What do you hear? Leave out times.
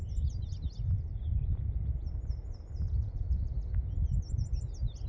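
Wind buffeting the microphone in uneven gusts, with a small songbird singing three high phrases of quick repeated down-slurred notes.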